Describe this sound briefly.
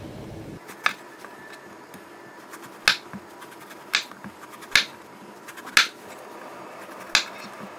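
Chef's knife cutting eggplant on a wooden cutting board.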